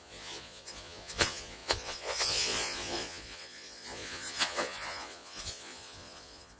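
Fishing rod and reel being worked as a fish is played: scattered sharp clicks and ticking, with a short rush of water noise about two and a half seconds in.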